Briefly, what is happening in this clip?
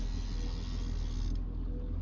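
Boat engine running steadily at trolling speed, a low drone.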